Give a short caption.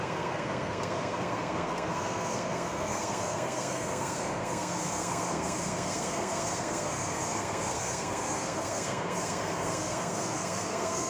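MTR Metro-Cammell M-Train (Tsuen Wan Line EMU) running at speed through a tunnel, heard from inside the passenger car: a loud, steady rumble of wheels, motors and tunnel air.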